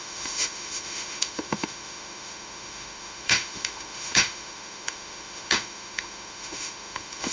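Fingers picking and scratching at a paper sticker on a laptop's glossy plastic palm rest: scattered light taps, three sharp clicks a second or so apart in the middle, and soft scraping near the end.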